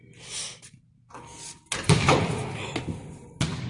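A basketball shot from the balcony bangs sharply against the hoop about two seconds in, the bang ringing on in the big gym's echo, then another hard impact comes near the end.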